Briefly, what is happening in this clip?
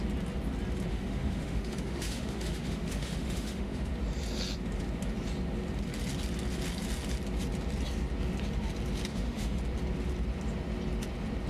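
Cabin noise inside a Jetstar Airbus A320 moving along the runway on the ground: steady jet engine sound with a low rumble from the wheels and a constant hum.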